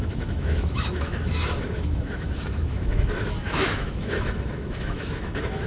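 A climber's heavy breathing from the exertion of climbing a steel tower ladder, in uneven noisy breaths over a steady low rumble.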